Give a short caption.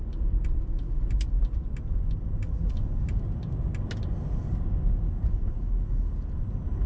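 Mercedes-Benz C220 CDI on the move: a steady low rumble of road and tyre noise, dotted with frequent small irregular clicks and ticks.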